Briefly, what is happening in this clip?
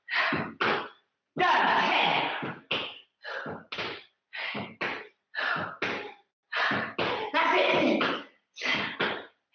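A person doing repeated jumps on a wooden floor.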